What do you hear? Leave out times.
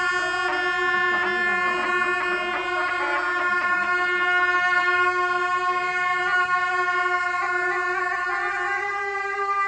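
Gyaling, Tibetan double-reed shawms, played together in long held notes.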